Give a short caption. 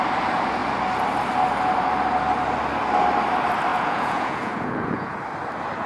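Twin-engine Airbus A320-family jet climbing overhead at go-around thrust.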